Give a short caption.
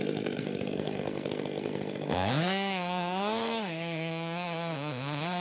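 Chainsaw making the back cut through a walnut trunk.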